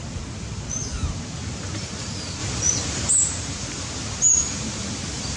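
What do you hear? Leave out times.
Short, high-pitched animal chirps and squeaks at irregular intervals, a few of them louder, over a steady outdoor background noise.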